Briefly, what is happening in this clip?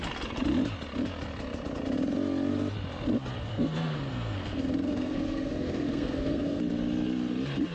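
GasGas EC 300 two-stroke enduro engine, heard from on board, revving up and down as the bike climbs a rough trail, with a few short knocks from the rocky ground.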